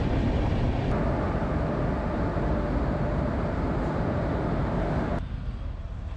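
Loud steady rushing rumble of a passenger train running. About five seconds in, it cuts abruptly to quieter road-traffic ambience.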